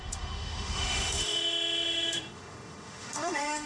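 Several car horns honking at once in heavy traffic, their tones overlapping and then cutting off about two and a half seconds in, over a deep rumble that stops abruptly partway through. A brief voice is heard near the end.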